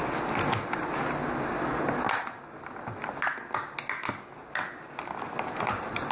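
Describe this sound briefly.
Toy packaging being worked open.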